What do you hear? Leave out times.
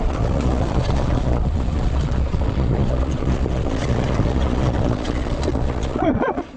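Wind buffeting the microphone during an off-road ride: a loud steady rumble with scattered rattles and clicks.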